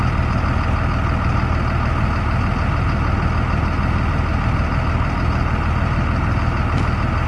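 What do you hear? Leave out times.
Caterpillar 3116 6.6-litre six-cylinder diesel engine of a bucket truck idling steadily.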